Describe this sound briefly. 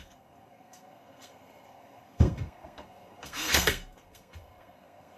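Work noise from fitting a wooden window side casing.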